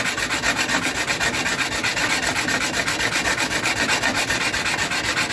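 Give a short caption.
Steel card scraper edge, held in a wooden guide block, rubbed back and forth on a diamond sharpening stone in quick steady strokes: a continuous gritty scraping as the edge is ground flat.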